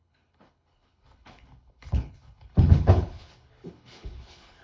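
A few sudden heavy thumps about two and three seconds in, followed by lighter knocks: a person's body hitting a stone kitchen island and the floor while attempting to flip up onto it.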